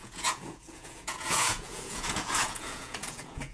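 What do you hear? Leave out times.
Cardboard packaging being opened and handled: rustling, scraping, tearing and light knocks of cardboard against the desk in irregular bursts.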